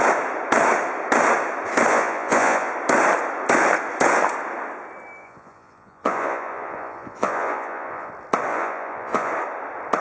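Pump-action shotgun fired rapidly, nine shots about half a second apart, each trailing off in echo. After a short break, four more shots follow about a second apart.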